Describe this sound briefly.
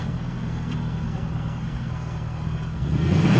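Mercedes C63 AMG's 6.2-litre V8 starting with a loud flare, settling into a steady idle through the quad exhaust.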